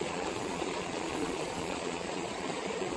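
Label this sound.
stream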